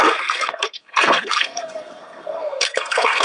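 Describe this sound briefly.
Hooked northern pike thrashing at the water's surface beside the kayak.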